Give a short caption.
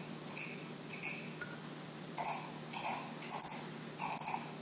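Computer mouse button clicking about a dozen times in three short runs, each click a sharp press-and-release, over a faint steady hum.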